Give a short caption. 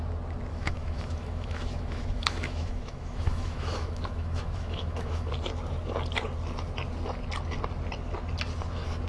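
Close-up mouth sounds of a person chewing a mouthful of fish and rice, with many short mouth clicks, over a steady low hum.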